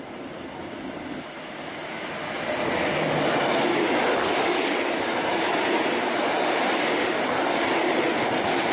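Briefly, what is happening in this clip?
Freight train of tank wagons passing close alongside the platform: loud rumbling of steel wheels on rails with the clatter of wagons over the rail joints.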